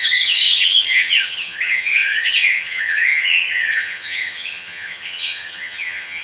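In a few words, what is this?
bird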